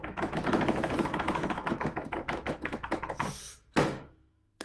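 Hands drumming rapidly on a desk as a drumroll, about a dozen quick taps a second, ending with a loud hit about four seconds in.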